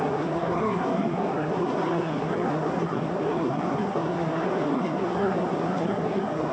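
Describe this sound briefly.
Cabin noise of an Airbus A300-600R airliner in flight, heard from a window seat over the wing.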